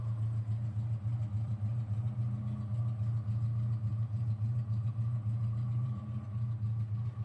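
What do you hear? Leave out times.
1966 Vauxhall Victor 101's four-cylinder engine ticking over steadily, shortly after a cold start.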